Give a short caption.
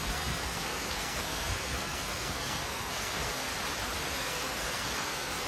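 Heavy rain pouring steadily, a dense even hiss of rain on surfaces.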